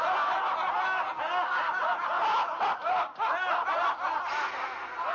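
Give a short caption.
A group of men laughing loudly together, many voices overlapping in gloating laughter.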